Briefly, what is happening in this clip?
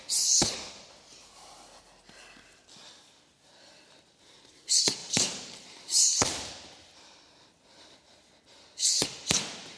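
Boxing-gloved punches and a kick smacking leather Thai pads: a hook, a cross and a switch kick in quick succession.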